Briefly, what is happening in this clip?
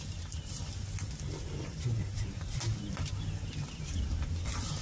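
Open wood fire burning under skewered beef, with a few sharp pops from the burning wood.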